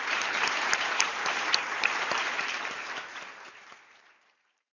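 Audience applauding, with many hands clapping at once; the applause fades out about three and a half seconds in.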